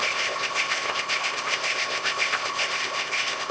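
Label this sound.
lathe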